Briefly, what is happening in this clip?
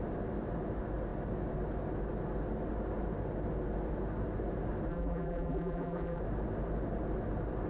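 Steady road and tyre noise heard inside a car's cabin cruising at constant expressway speed, with three brief thumps.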